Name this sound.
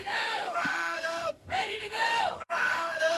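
crowd chanting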